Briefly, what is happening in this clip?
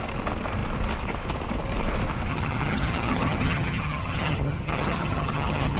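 Steady rush of wind on a GoPro microphone, mixed with tyre noise and rattle from a Trek Remedy 7 full-suspension mountain bike riding a trail.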